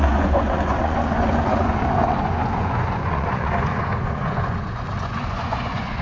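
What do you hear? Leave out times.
Dodge Ram pickup truck driving off over a gravel driveway, its engine and tyres on the gravel slowly fading as it pulls away.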